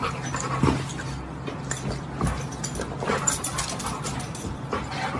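A pug panting in quick, irregular breaths.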